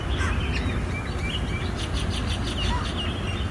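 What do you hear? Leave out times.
Birds chirping and calling in short scattered notes.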